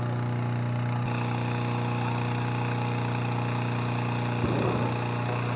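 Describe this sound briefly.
Small petrol engine of a hot air balloon inflator fan running steadily at a constant speed. Several short bursts of rushing noise sound over it.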